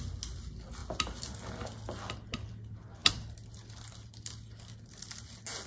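Tulle netting rustling and crinkling as it is bunched against the twigs of a grapevine wreath, faint, with scattered small clicks and one sharper click about three seconds in.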